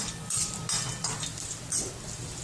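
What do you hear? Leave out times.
Steel ladle scraping and clinking against a metal kadai while cashews and raisins are stirred in ghee.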